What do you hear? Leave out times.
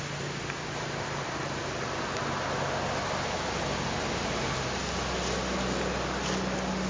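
Steady road-traffic noise: a vehicle engine's low hum under a broad rumble, with a few faint ticks.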